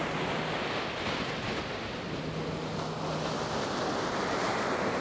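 Ocean surf breaking and washing up a sandy beach in a steady rush.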